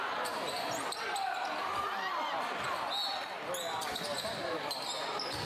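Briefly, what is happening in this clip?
Basketball game sounds in a gym: a ball bouncing on the hardwood court, occasional short sneaker squeaks and steady crowd chatter with echo.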